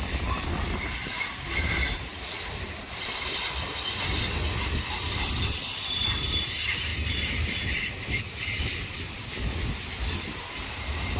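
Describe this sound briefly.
Freight cars of a BNSF manifest train rolling past on a curve: the steel wheels squeal in several thin, high, shifting tones over a steady low rumble of wheels on rail.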